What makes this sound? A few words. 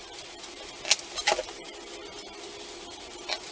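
oil pastels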